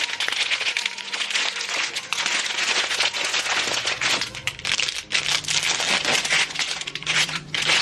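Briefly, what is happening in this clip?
Clear plastic packaging bag crinkling and rustling as it is handled and opened.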